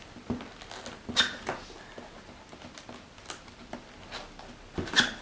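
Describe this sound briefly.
Cardboard box being handled and opened by hand: scattered rustles, scrapes and light knocks of the cardboard.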